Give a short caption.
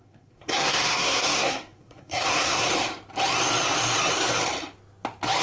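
Electric mini food processor run in short pulses.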